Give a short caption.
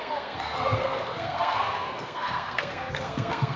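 Basketball game sounds in a gym: the ball dribbling and bouncing, with many voices from players and spectators echoing in the hall.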